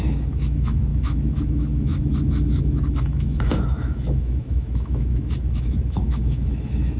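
Pencil strokes on paper while shading a portrait sketch: faint, quick, irregular strokes, many a second, with a few sharper ticks.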